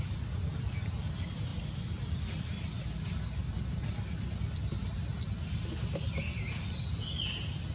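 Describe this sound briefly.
Outdoor forest ambience: a steady high insect drone over a low rumble.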